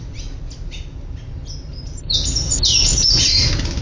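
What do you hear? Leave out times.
Palm tanager fledglings giving short, high chirps.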